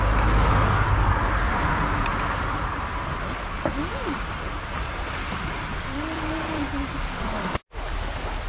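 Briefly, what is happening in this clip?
Small sea waves washing onto a beach, with wind on the microphone.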